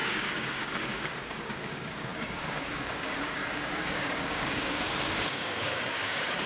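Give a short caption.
OO gauge model trains running on the track: small electric motors whirring and wheels rattling over the rails, with a high whine that comes and goes.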